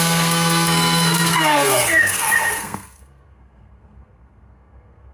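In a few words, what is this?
food processor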